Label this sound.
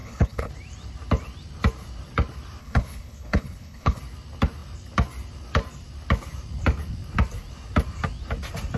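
basketball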